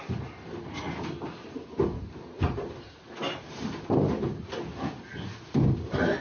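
Wooden knocks and bumps as a carved wooden altar frame is shifted and fitted into place, with a sharp knock about three and a half seconds in and the loudest near the end.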